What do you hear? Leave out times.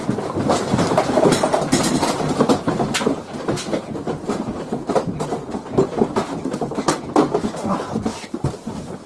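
A small room shaking in a strong earthquake.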